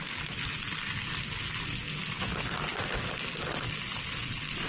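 Butter sizzling in a small frying pan around breaded shark pieces frying over low heat: a steady crackling hiss, with a few sharper pops about two to three and a half seconds in.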